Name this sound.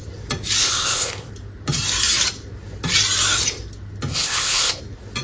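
knife sharpening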